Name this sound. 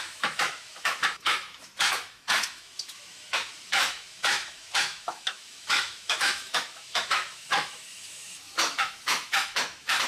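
wood chisel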